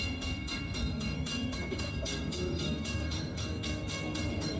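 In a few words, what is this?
railroad bell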